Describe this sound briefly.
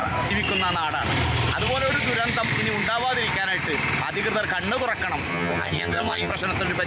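A man speaking Malayalam.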